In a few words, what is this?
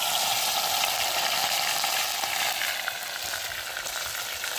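frying fish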